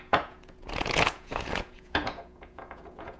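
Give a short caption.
Tarot deck being shuffled by hand.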